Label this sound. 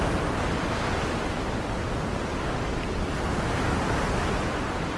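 ocean waves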